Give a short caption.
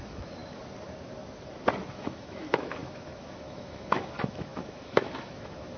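Tennis ball hit back and forth in a rally on a grass court.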